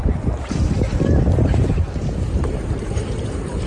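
Wind buffeting the microphone as a low rumble, dropping to a quieter, steady wash about halfway through.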